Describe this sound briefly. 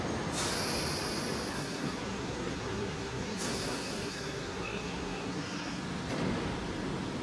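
London Underground 1973 Tube Stock train braking into a tube platform and coming to a stop: a steady rumble of wheels and motors.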